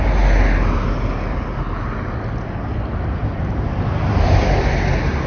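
Road traffic passing close by: a steady rumble of vehicles that swells as one passes about half a second in and again as a box truck goes by about four and a half seconds in.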